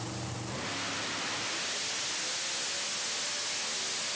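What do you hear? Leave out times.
Noonan 565 ci Hemi with a ProCharger F-4X supercharger, running on a hub dyno.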